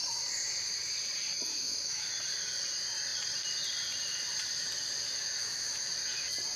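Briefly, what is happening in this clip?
Steady, high-pitched drone of a forest insect chorus, with a few faint short chirps now and then.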